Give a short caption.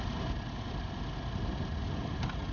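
Sport-bike engines running in a pack, a dense steady rumble with wind noise on an onboard microphone.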